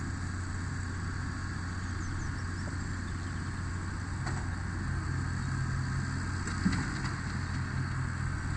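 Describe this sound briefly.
Massey Ferguson 6465 tractor working with a Vicon RF 2235 round baler at a distance, a low, even engine drone.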